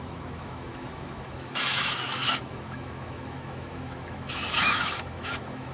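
Cordless power driver running in the bolts that hold a stator to an engine side cover: two short runs of under a second each, about 2 and 4.3 seconds in, and a brief blip just after the second.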